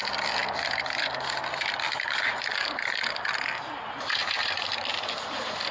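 Aerosol spray paint can hissing in short repeated bursts against a wall, with the can's metal mixing ball clicking and rattling inside. A stronger burst comes about four seconds in.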